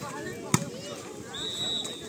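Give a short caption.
Volleyball rally over steady crowd chatter: a few sharp hits of the ball.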